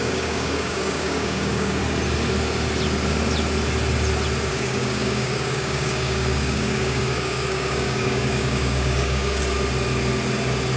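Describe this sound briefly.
Cable caterpillar haul-off machine running: a steady machine hum made of several held low tones that swell and fade slightly in level.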